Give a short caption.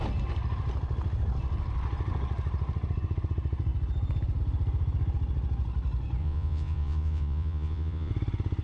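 Royal Enfield Scram 411's single-cylinder engine running as the bike is ridden over rough dirt, the engine note easing off and picking up again several times. A few knocks and clatter come from the bike jolting over bumps.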